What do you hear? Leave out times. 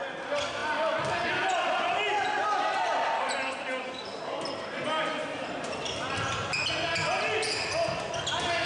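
Handball game sounds in an echoing sports hall: players and spectators shouting, with the handball bouncing on the wooden court.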